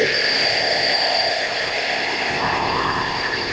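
Forest nature-sound ambience: an owl gives one low hoot right at the start. After it comes a soft, steady rushing wash, with a thin high tone held throughout.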